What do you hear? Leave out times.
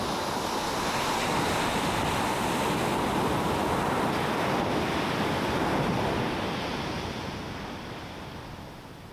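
Pacific Ocean surf breaking on a sandy beach.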